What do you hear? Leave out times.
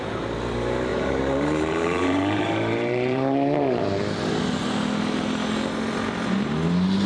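Modified Volkswagen Golfs accelerating hard, their engine revs climbing and falling several times as they pull through the gears and pass.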